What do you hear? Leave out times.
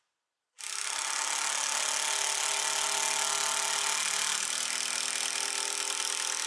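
A few brief bursts.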